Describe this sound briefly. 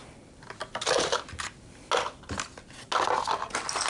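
Plastic lure packages and a cardboard box being handled on a desk: crinkling and rustling plastic with light knocks as items are picked up and set down, in about ten separate bursts.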